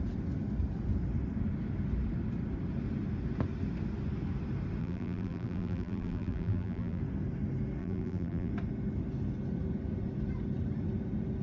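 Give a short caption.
Cabin noise of a Boeing 757-200 taxiing, heard from a window seat over the wing: the steady low rumble and hum of its turbofan engines at taxi thrust, unchanging throughout.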